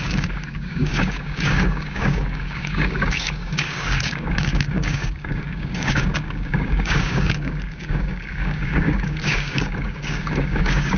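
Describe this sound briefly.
Seawater rushing and splashing over a body-mounted waterproof camera housing while a kitesurfer is dragged through surf, with a heavy low rumble of water and wind buffeting the case.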